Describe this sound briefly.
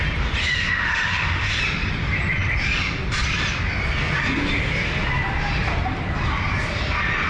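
Crows cawing and other birds calling on and off.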